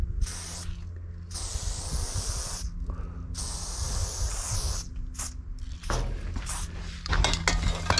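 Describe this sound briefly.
Aerosol spray paint can hissing in many short bursts with brief gaps between strokes as a silver chrome fill is sprayed, over a steady low rumble.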